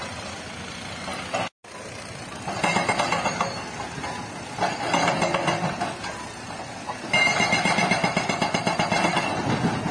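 Hydraulic rock breaker on a Sany SY210C-9 excavator hammering rock in three bursts of rapid blows, with the excavator's diesel engine running between the bursts.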